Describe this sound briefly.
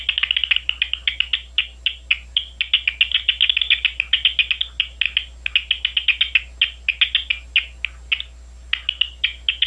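Big brown bat echolocation calls made audible through a bat detector.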